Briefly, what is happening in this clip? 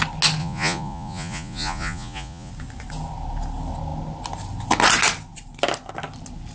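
Store-bought slime being pried and scooped out of a plastic multi-compartment tub by hand, giving scattered sharp clicks and crackles of plastic and slime.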